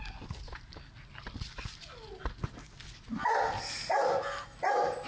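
Beagle barking three times in quick succession, after a few soft clicks and scuffles.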